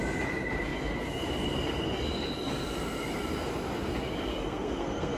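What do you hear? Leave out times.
New York City subway train of the R142/R142A type running through the station with a continuous rumble, its steel wheels squealing on the rails in high, shifting tones.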